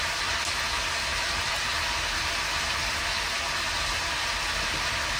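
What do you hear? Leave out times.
Bacon and mini sausages frying with a steady sizzle. A few short sharp clicks sound over it.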